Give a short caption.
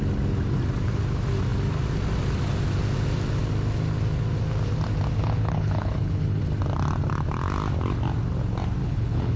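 Side-by-side UTV engine running steadily as it drives through shallow floodwater on a sandy trail.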